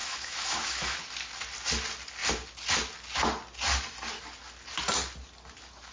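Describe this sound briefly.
Kitchen knife chopping leafy greens on a plastic cutting board: irregular knocks of the blade on the board, among the rustle of leaves being gathered.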